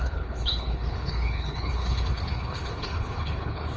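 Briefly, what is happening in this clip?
Early-morning outdoor ambience.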